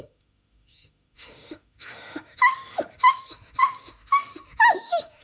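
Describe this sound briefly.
Long-haired Weimaraner whining and yipping.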